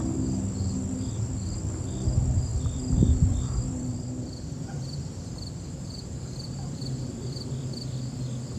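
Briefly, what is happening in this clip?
Insects calling.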